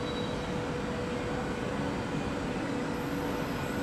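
SBB RABDe 500 ICN electric tilting train rolling slowly into the platform: a steady low rumble with a thin, even hum.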